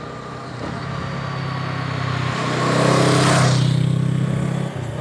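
Honda CL500's parallel-twin engine under way, pulling harder and louder from about a second in, with wind noise rising with it, then easing off about five seconds in.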